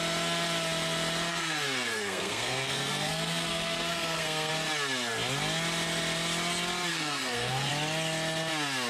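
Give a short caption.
Stihl gas chainsaw cutting into a block of scrap wood at high revs.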